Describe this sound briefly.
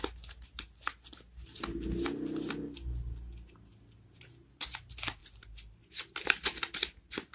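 Small paper cards being handled and shuffled by hand.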